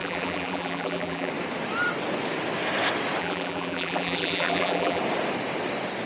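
Small ocean waves breaking and washing up the sand, a steady rush that swells about three seconds in and again a second or so later, with wind on the microphone.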